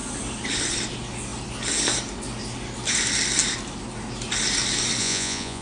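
Water bubbling in a small glass dab rig as it is drawn through, in a series of short pulls, each a brief burst of hiss and bubbling.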